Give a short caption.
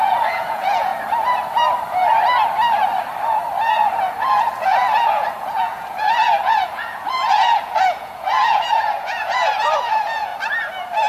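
A flock of waterfowl calling.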